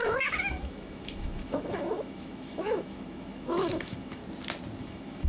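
Domestic cat meowing about four times in short calls, the first the longest and loudest, with a soft thump near the end.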